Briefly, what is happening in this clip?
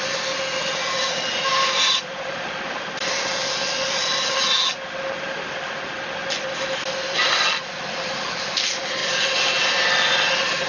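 Combination woodworking machine with a jointer cutterhead planing boards pass after pass: the cutting noise swells and drops over a steady motor hum.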